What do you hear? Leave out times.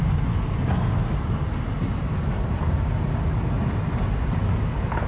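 Heavy excavator diesel engine running, with a few short metallic clanks.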